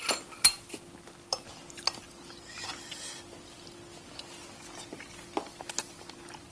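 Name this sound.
cutlery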